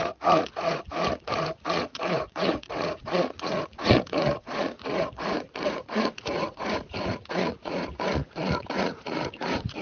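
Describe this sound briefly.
Nordic Pocket Saw hand chainsaw pulled back and forth through a hard, sound log taken for maple.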